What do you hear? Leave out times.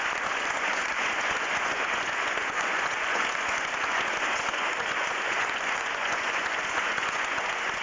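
Concert audience applauding with steady, dense clapping.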